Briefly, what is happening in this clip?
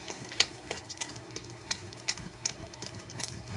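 Spatula stirring thick hot process soap batter with ground coffee in a plastic mixing bowl: a long run of small sticky clicks.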